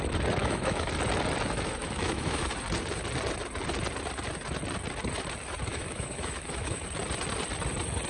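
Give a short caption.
Wind and road noise of a car driving along a country road, heard from inside the car.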